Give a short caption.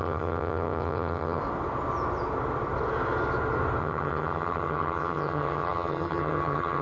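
Distant Class 66 diesel-electric locomotive's two-stroke V12 engine on an approaching freight train, a steady drone growing gradually louder.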